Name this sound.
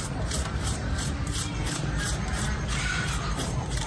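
rooster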